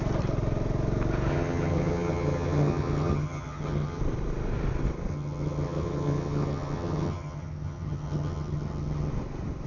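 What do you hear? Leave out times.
Bajaj Dominar 400's single-cylinder engine running as the motorcycle is ridden, its pitch rising and falling a little with the throttle, over a steady low rush of road and wind noise.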